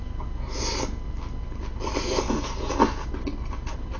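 A person chewing a mouthful of leafy sprout and salmon salad close to the microphone: soft crunching and wet mouth noises. There is a short hiss about a second in and a longer stretch of crunching around two to three seconds.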